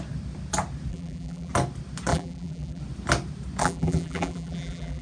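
Purple slime being poked and squeezed by hand, giving small sharp clicks and pops, about seven of them at irregular intervals, over a low steady hum.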